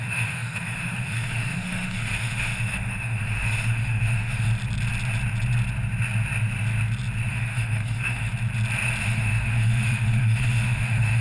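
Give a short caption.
Car driving at a steady pace: a constant low engine drone with road and wind noise.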